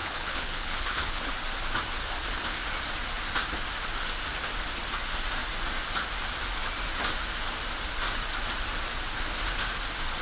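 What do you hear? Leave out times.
Steady rain on a tin roof: an even hiss of rainfall with many separate drops tapping sharply on the metal at irregular moments.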